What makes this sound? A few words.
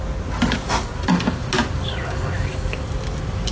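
plastic reservoir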